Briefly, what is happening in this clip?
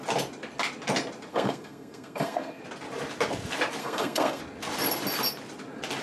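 Rummaging through a drawer of loose hardware: irregular clattering, clinks and knocks of small metal parts being pushed about.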